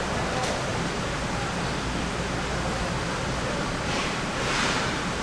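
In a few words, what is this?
background noise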